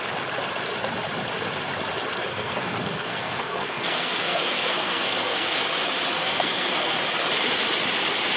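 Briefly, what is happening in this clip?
Mountain river rushing steadily over rocks, with no voices.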